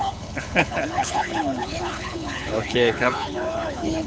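People talking, with a man saying "okay" near the end, over a steady low rumble.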